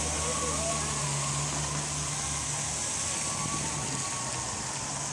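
A motor vehicle's engine running steadily, a low hum under a steady hiss of street noise.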